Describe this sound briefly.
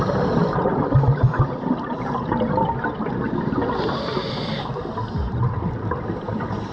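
Scuba breathing heard underwater through a regulator.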